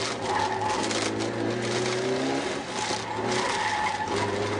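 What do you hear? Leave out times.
Car engine heard from inside the cabin, revving up and dropping back over and over as the car accelerates and brakes between cones on an autocross run, with brief tire squeal in the turns.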